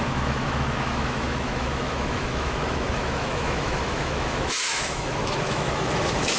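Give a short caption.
Volvo VNL860 semi tractor's diesel engine idling steadily.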